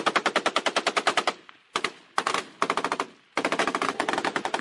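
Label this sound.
gunfire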